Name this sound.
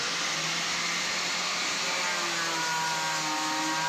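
power tool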